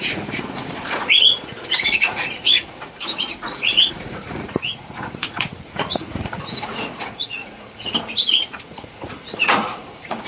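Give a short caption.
Young canaries chirping faintly, short scattered calls from several birds, mixed with brief wing flutters as they move about the cage.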